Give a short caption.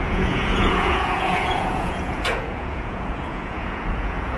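City street traffic at an intersection: a steady rumble of motor vehicles.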